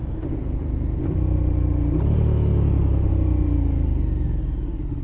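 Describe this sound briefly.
KTM 1290 Super Duke R's V-twin engine heard from the rider's seat, pulling up through the gears, the revs rising and dropping back at each upshift.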